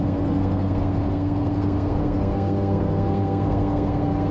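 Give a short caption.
MTO Sport open-cockpit gyrocopter in steady cruising flight: engine and pusher propeller droning at a constant pitch, with rushing air noise.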